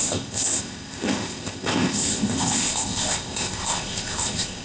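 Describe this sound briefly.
Eating with the hand.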